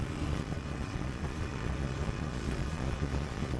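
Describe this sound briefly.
Honda Transalp 750's parallel-twin engine running at motorway speed, with wind rushing over the microphone and road noise.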